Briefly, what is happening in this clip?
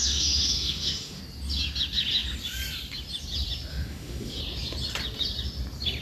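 Many small birds chirping and calling at once, with short repeated chirps and trills overlapping throughout. A low rumble comes and goes underneath.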